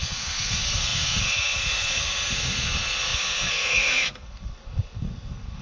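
Cordless drill/driver driving a screw into the wooden roof of a beehive. The motor runs at a steady pitch for about four seconds, then drops in pitch and stops.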